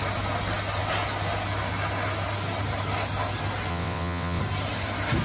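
K9000 dog-wash station's dryer blower running steadily through its hose, a constant rushing air noise over a low motor hum, blowing water off a wet dog's coat. A couple of brief knocks near the end.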